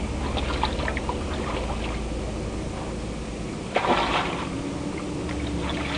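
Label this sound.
water splashing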